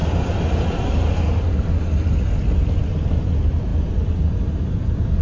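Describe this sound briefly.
Car driving slowly, a steady low engine and road rumble.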